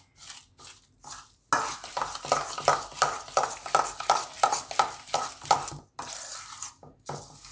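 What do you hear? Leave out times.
A spoon beating ghee and powdered sugar in a stainless steel bowl, creaming them together: a run of rhythmic scraping strokes against the metal.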